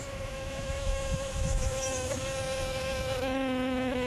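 A flying insect buzzing close to the microphone on one steady pitch, growing louder near the end and then cutting off suddenly.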